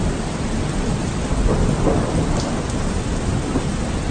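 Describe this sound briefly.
Steady rain with thunder.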